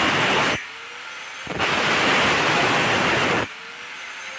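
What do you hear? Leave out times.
Angle grinder with a cut-off disc cutting through 2x2 galvanized iron square tube.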